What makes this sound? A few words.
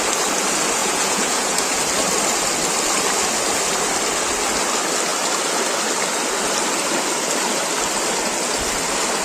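stream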